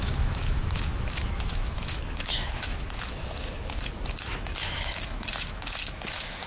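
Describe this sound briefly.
Many soft, irregular clicks and crackles over a low rumble that slowly fades.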